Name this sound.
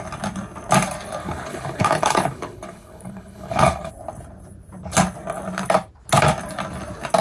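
cat toy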